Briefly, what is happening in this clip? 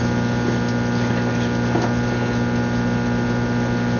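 Kenmore microwave oven running with a steady electrical hum.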